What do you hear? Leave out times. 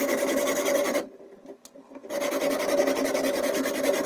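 Diamond whetstone on a Ruixin Pro RX 008 guided sharpener being stroked along a steak knife's edge: a continuous scraping rasp of abrasive on steel.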